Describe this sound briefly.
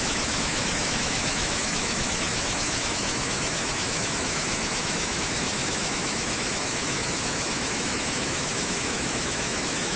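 Tsudakoma weaving loom running at speed: a loud, steady, hiss-like machine din with no separate beats standing out.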